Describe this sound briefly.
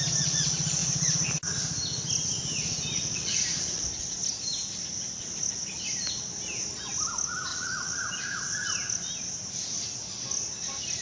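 Outdoor ambience.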